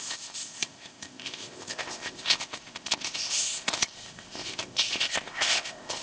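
Thin cardstock cards flipped through by hand one after another: paper sliding and rubbing against paper in short rustles, with a few sharp ticks as cards snap off the stack.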